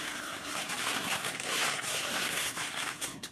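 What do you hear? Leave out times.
Crinkling plastic packaging as the clear inner bag of an MRE ration is opened and the pouches inside are handled.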